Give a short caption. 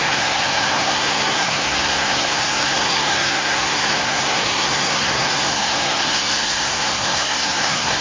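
McDonnell Douglas MD 900 Explorer helicopter setting down, its rotor turning and its twin turboshaft engines giving a steady whine.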